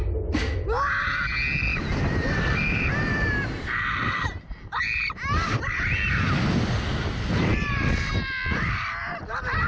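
Two girls screaming on a Slingshot reverse-bungee ride as it launches: long, high screams starting about a second in, with brief breaks, over a steady rushing of wind on the onboard microphone.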